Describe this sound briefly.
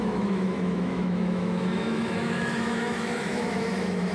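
Several race car engines running laps on a dirt oval, their pitch rising and falling as the cars throttle down into the turns and back up on the straights.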